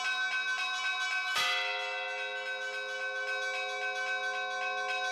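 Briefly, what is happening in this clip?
Orthodox monastery church bells ringing a peal.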